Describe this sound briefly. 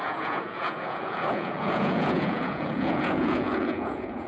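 Jet fighter flying overhead.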